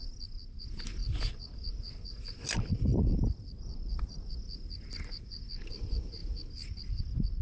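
Cricket chirping steadily, a high, even pulse of about five chirps a second. A few knocks and rustles, the loudest about three seconds in.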